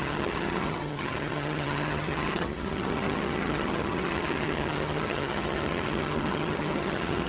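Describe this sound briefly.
Cat 420F backhoe loader's diesel engine working under load, its pitch rising and falling repeatedly as the machine drives and pushes snow with a front pusher blade.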